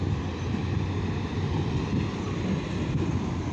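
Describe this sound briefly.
Low, steady rumble of a train moving slowly through the station, mixed with wind buffeting the microphone.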